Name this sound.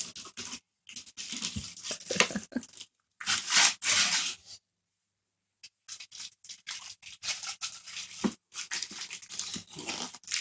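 wrapping paper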